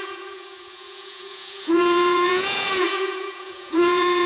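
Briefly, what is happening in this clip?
An antique railroad steam whistle on a steam manifold, blown in about five long blasts separated by short pauses. Each blast opens with a quick wobble in pitch, and a steam hiss runs under the whistle.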